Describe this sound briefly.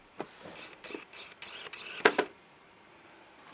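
Cardboard and plastic product boxes being handled and slid across a wooden desk: an irregular run of scrapes, taps and knocks.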